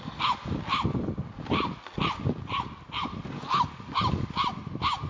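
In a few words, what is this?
dog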